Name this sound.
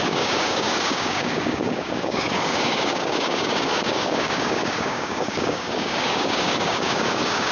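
ocean surf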